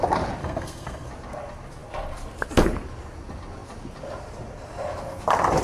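A bowling ball is released onto the lane with a thud and rolls down it with a low rumble. About three seconds in, a single sharp hit sounds as it strikes the pins. Bowling-alley clatter rises again near the end.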